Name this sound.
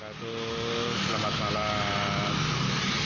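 street traffic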